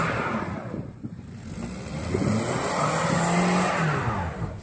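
Car engine revving as its front tire spins in deep snow without grip, the car stuck. The revs ease off about a second in, then rise and fall again before dropping away near the end.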